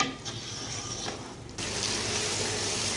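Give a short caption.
Chicken drumsticks frying in ghee in a pot.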